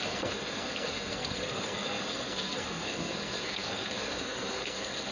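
Tap water running steadily, with faint clicks and knocks of a knife on a plastic cutting board as a mackerel's head is cut off; the sharpest knock comes about half a second in.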